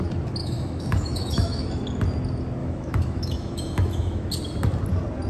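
A basketball being dribbled on a hardwood gym floor: irregular thuds echoing in a large hall, mixed with short, high sneaker squeaks on the court.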